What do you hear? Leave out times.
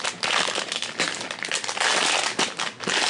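Decorative wrapping paper around a Num Noms toy crinkling and rustling as it is unwrapped by hand, in quick irregular crackles.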